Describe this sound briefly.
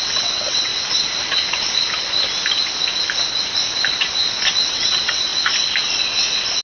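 Steady chorus of tropical forest insects: high, even trilling at two pitches, with scattered faint ticks.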